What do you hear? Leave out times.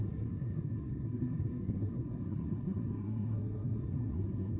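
Cabin noise inside an ATR turboprop airliner on final approach: the engines and propellers run with a steady low hum, with a few constant high-pitched tones over it.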